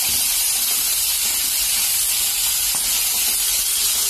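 Cauliflower florets frying in oil in a pan with a steady sizzle, a wooden spatula stirring through them with a few faint ticks against the pan.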